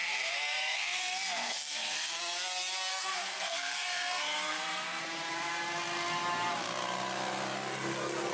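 Racing sidecar outfits' engines at high revs as they pass. The engine note dips and climbs again twice. Near the end another outfit comes in with a rising engine note.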